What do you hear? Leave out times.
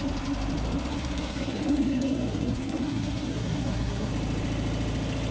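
Scattered light clicks.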